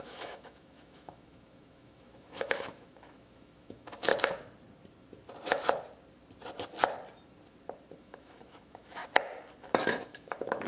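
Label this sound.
knife chopping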